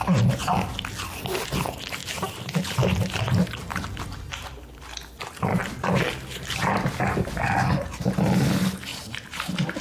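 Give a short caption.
French bulldog chewing and crunching pieces of apple with its mouth open, in irregular bites.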